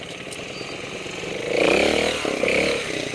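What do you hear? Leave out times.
Trials motorcycle engine running at low revs on a steep rocky climb, with repeated short blips of the throttle that rise and fall in pitch.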